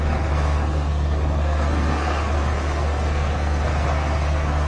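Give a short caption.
Truck-mounted borewell drilling rig running steadily with a deep engine drone, while water and air gush out of the borehole with a constant rushing hiss: the bore has struck water.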